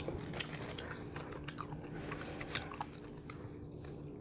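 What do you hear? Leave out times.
Close-up eating sounds of a person eating a seafood boil by hand: wet mouth smacks and chewing of shrimp.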